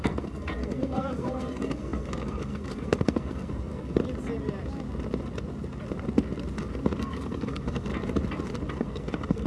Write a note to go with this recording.
Recording made in the upper deck of the Staten Island Ferry - the Hurricane Deck. Sounds of the american flag flapping in the wind.